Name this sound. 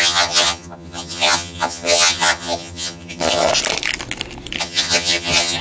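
foil wrapper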